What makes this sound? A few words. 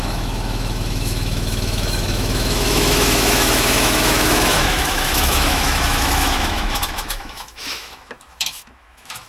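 sewer jetter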